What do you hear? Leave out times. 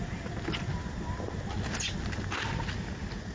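Rustling and snapping in dry leaf litter and twigs.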